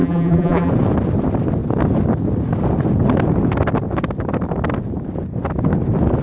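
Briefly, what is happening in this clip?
Wind buffeting the microphone: a loud, steady low rumble with irregular crackling gusts, the wind strong enough that the riders are facing a headwind.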